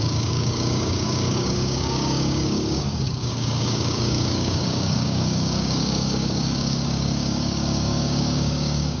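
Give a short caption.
Motorcycle engine of a tricycle running steadily while under way, heard from the sidecar.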